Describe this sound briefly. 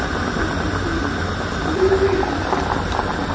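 A ladle clinks a few times against an aluminium pot.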